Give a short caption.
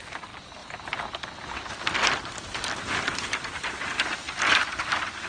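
A bundle of cut malingo bamboo canes dragged over dry leaf litter on the forest floor, rustling and scraping.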